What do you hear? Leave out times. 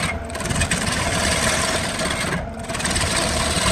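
A chainsaw cuts into a cedar log turning on a wood lathe.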